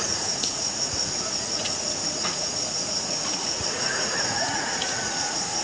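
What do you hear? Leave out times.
Steady high-pitched insect chorus with a fast pulsing shimmer, with a few faint short whistles over it now and then.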